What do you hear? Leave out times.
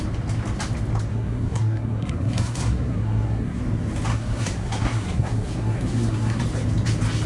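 A local passenger train running along the line, heard from inside the carriage: a steady, loud low hum and rumble with scattered sharp clicks and knocks from the wheels and running gear.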